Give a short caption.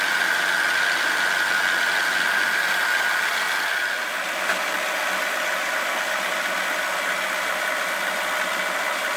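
Small milling machine running, its drill bit boring a hole into an aluminium block.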